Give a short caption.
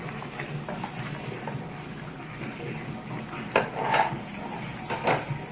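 A metal spoon scraping and clinking against a plastic container and an aluminium wok as chunks of boiled beef are tipped into the sauce.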